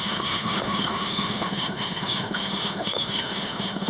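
A chorus of many small animal calls repeating without pause over a steady high drone, with one sharp knock about three seconds in.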